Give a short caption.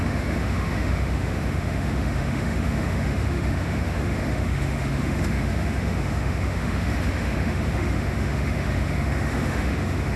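An engine idling steadily, with no change in speed or load.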